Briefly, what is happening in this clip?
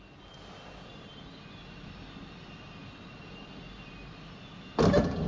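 Luth & Rosén traction elevator starting off with a burst of clattering and scraping.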